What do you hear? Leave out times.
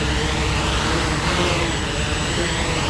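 Small quadcopter's four electric motors and propellers buzzing steadily as it hovers and comes down low over the grass, slowly getting quieter.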